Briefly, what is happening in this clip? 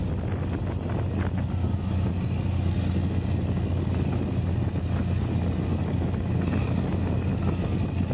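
Steady, deep drone of marine diesel engines with an even hum, as a small tug tows the ship toward its berth.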